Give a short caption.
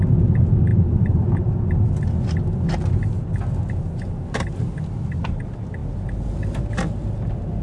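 Steady low road rumble of a car driving, heard from inside the cabin.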